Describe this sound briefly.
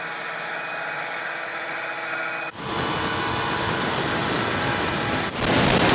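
Horizontal band sawmill running: its motor and band blade hum steadily.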